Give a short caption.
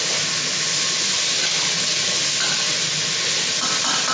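Pork ear pieces sizzling as they sauté in hot oil with garlic, onion and ginger, while a utensil stirs them and knocks against the pot now and then.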